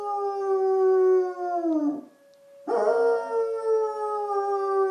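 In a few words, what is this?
dog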